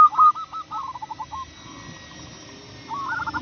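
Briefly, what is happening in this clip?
Zebra doves (perkutut) calling.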